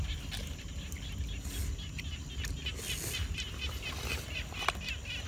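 Cooked snails being sucked from their shells and eaten: small wet slurping and clicking mouth sounds, with two sharp clicks about four and a half seconds in.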